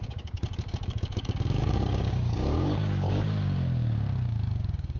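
Small mini bike engine running, with dense firing pulses, its pitch rising and falling about halfway through.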